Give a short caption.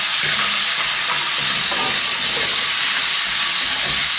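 Ground beef sizzling in a frying pan as freshly added ají amarillo sauce is stirred in with a wooden fork.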